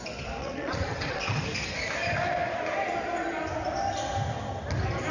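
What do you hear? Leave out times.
A basketball bouncing on the court amid players' and spectators' voices calling out, all echoing in a large sports hall.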